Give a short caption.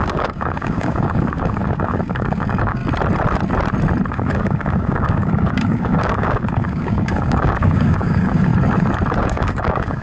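Mountain bike riding over a dirt trail: tyres crunching on loose dirt with the chain and frame rattling.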